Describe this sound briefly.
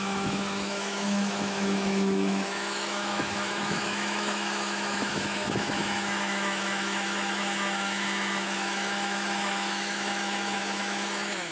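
Handheld power detail sander running against the painted wooden panels of a door, a steady motor hum with the rasp of the sanding pad on paint.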